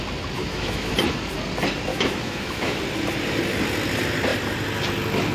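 Bangladesh Railway intercity passenger coaches rolling past close by: a steady rumble with the wheels clicking over the rail joints.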